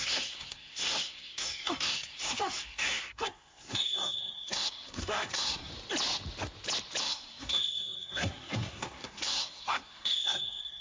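Swords clashing in rapid, irregular strokes mixed with swishes, as in a film sword fight. About four of the clashes leave a high metallic ringing.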